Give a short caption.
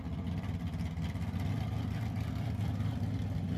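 Chevrolet Camaro drag car's engine idling loudly and steadily at the starting line after its burnout, waiting to launch.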